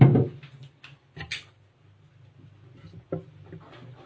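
Scuffling and handling noises as a bamboo rat is caught by hand in a tiled pen: a loud thump just after the start, a short hiss-like scrape about one and a half seconds in, and a sharp click a little past three seconds, over a low hum.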